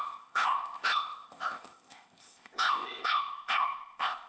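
Small Maltese-Bichon mix dog barking repeatedly: about eleven short, sharp yaps in two quick runs, with a brief pause between them a little over one and a half seconds in.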